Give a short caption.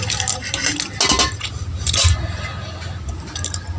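Close-miked chewing of soft potato curry and kachori, with many sharp wet mouth clicks scattered throughout.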